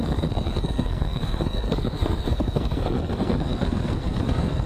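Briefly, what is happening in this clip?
Helicopter in flight, heard from its open doorway: a loud, steady rush of rotor and engine noise with a thin, steady high whine over it.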